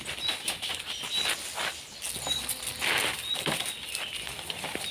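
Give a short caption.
Leaves rustling and crackling with scattered sharp clicks and knocks as a plastic crate of leaves is tipped out.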